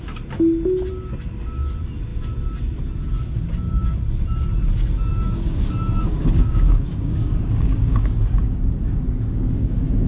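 Tyre and road rumble inside a moving Tesla Model 3's cabin, with a construction vehicle's reversing alarm beeping about twice a second for several seconds before it stops. A short, louder two-note rising tone sounds about half a second in.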